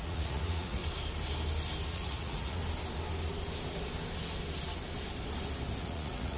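Egg bhurji sizzling on a wide iron griddle while a metal masher presses and scrapes through it, with a few faint irregular clicks. A steady low rumble runs underneath.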